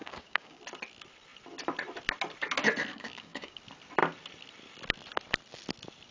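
Handling noise: irregular sharp taps and clicks as a plush toy and a kitchen knife are knocked about on a wooden surface, with a stretch of rustling about one and a half to two and a half seconds in.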